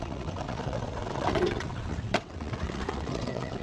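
Skateboard wheels rolling over brick pavers with a steady rumble, and a single sharp clack of the board a little past two seconds in.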